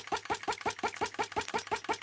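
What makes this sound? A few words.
model engine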